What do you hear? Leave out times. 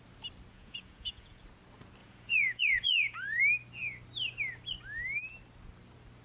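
Green-winged saltator (trinca-ferro) singing.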